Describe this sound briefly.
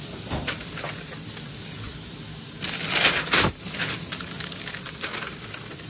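Plastic sauce cups clicking and knocking as they are handled and set down on a steel counter, over a steady low kitchen hum.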